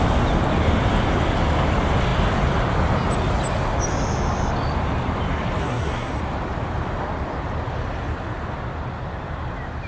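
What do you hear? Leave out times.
Boeing 787 Dreamliner's twin jet engines heard as the airliner climbs away after takeoff.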